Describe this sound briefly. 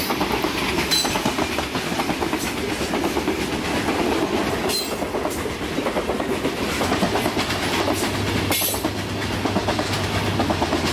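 Kansas City Southern unit coal train passing at speed.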